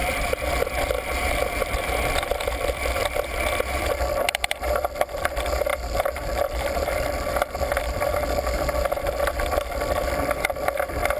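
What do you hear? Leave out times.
A steady mechanical drone that holds one pitch, over a low rumble, with scattered knocks and rattles from riding over a bumpy dirt road.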